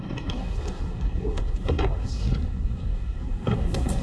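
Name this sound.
boat deck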